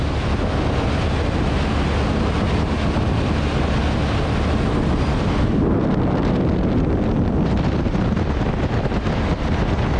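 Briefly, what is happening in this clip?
Heavy wind noise buffeting a helmet or bike-mounted camera microphone on a BMW GS adventure motorcycle at highway speed, a steady roar with the engine and tyres droning underneath.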